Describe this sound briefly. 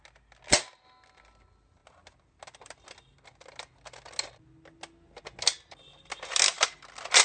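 Nerf Rival Helios bolt-action blaster being handled.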